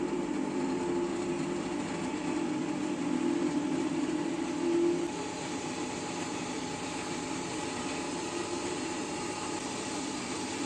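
Belmash variable-speed drill press with a 1100 W motor and belt variator, running with no load. A steady hum and whir as the speed handle is turned up and the spindle speed climbs to about 2000 rpm.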